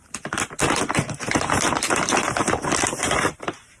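Plastic treat packaging crinkling and crackling as it is handled and a ring-shaped dog chew is taken out: a dense run of small crackles for about three seconds that stops shortly before the end.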